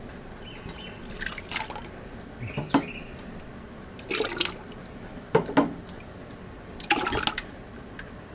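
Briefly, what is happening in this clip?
Tomato juice scooped with a metal coffee cup from a pan and poured into a cloth strainer bag over a stockpot: three short splashy pours, with a few sharp clinks of the cup against metal between them.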